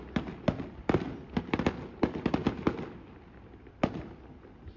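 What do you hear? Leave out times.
Aerial fireworks shells bursting one after another in a dense series of bangs and crackles.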